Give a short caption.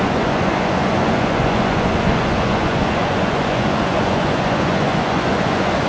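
Ocean surf breaking on a sandy beach: a steady, even rushing noise with no distinct wave-by-wave swells.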